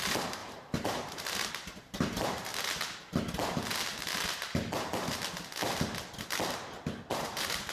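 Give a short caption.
Fireworks firing in quick succession.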